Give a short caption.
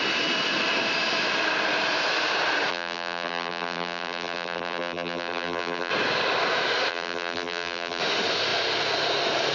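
Boeing 747-8F's four GEnx-2B67 turbofans at low taxi power.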